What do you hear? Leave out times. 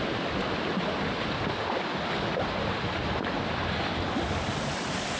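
Steady rush of a rocky mountain river flowing.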